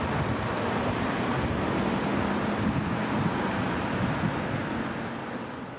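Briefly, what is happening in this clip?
Road traffic, with cars and heavy diesel vehicles going by in a steady hum and low rumble.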